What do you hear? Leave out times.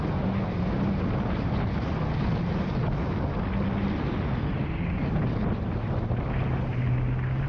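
Jet ski engine running at speed, with wind buffeting the microphone and spray hissing.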